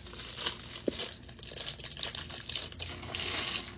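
Clear plastic packaging bag crinkling and rustling as it is handled and opened, loudest about three seconds in.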